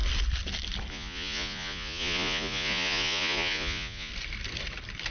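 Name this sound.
dry leaves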